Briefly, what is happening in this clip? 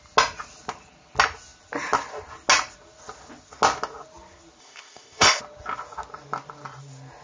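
Plastic action figures handled and knocked together close to the microphone: a string of sharp, irregular knocks and taps.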